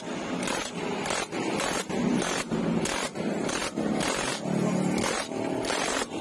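Impact wrench hammering on a magneto puller's centre bolt in short bursts, over and over, roughly two a second: it is forcing a stuck magneto rotor off the engine's crankshaft.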